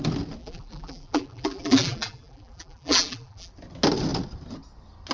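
Plastic bottles being handled and punched with holes: irregular sharp clicks, crackles and knocks of plastic, some louder than others.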